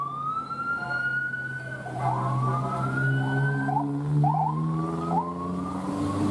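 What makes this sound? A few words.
air horn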